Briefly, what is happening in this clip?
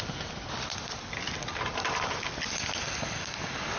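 Wood fire crackling and popping under a wire grill of oysters in their shells, with irregular sharp clicks and scrapes of the hot shells being handled and pried open.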